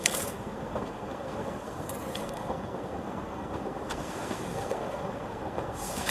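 Broom sweeping a floor in slow strokes: a short brushing swish about every two seconds, over a steady background hiss.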